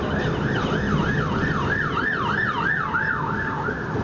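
Emergency vehicle siren sounding a fast yelp, its tone sweeping up and down about three times a second, over the low running rumble of a moving tram.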